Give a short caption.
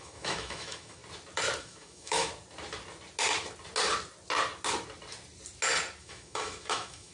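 Metal ladle clinking against a stainless steel cooking pot as the soup is stirred: about a dozen sharp, irregular clinks with a short ring.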